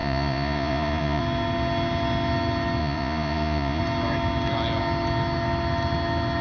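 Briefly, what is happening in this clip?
Cabin noise of a Soviet-era Mil Mi-17 helicopter in flight, heard from inside the passenger cabin: the steady drone of its twin turboshaft engines and main rotor, several whining tones held over a low rumble.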